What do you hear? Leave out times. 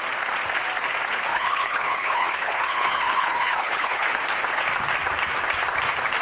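Audience applauding steadily at the close of an award acceptance speech.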